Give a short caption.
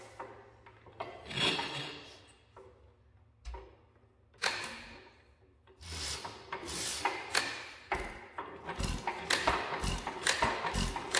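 Antique hit-and-miss engine being spun over by hand on its flywheel to start it, the valve gear and igniter clicking rapidly. The clicking comes in three spells with short pauses between.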